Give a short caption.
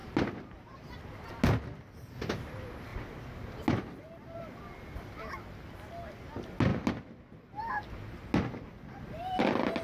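Aerial fireworks shells bursting overhead: about fifteen sharp bangs at irregular intervals, with a few longer, louder stretches of crackle and rumble.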